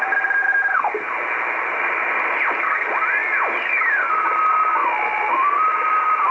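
Icom communications receiver in upper sideband being tuned across the 12 MHz shortwave utility band: hissy static with whistling carriers that glide and arc in pitch as the dial turns. It settles into a steady tone that steps up and down as the tuning is fine-adjusted onto an HF weather fax signal.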